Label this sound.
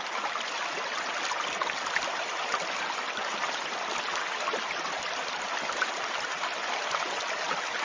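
pouring water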